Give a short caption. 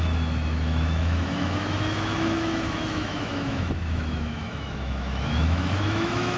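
Cummins N14 diesel engine of a crane truck running under hydraulic load as the telescoping crane boom is worked.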